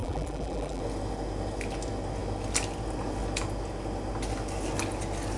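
Raw beef chunks pushed off a glass bowl with a wooden spoon and dropping into a pot of stock: faint wet squelches, with a few light clicks of the spoon against the bowl.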